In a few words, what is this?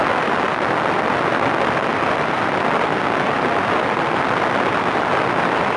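rain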